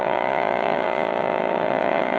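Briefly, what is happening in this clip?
Backpack brush cutter's small petrol engine running at high speed while trimming grass, its pitch wavering up and down as the cutting head meets the grass.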